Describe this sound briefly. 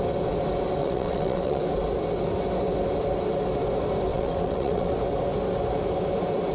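Steady in-cockpit noise of an Aero L-39 Albatros jet trainer in flight: its jet engine running at a constant setting together with rushing airflow, with a thin high whine that wavers slightly in pitch.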